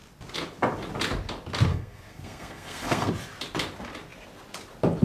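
A run of soft, irregular knocks, creaks and rustles, the sounds of a trunk being unpacked and furniture being climbed on, the loudest about one and a half seconds in and near the end.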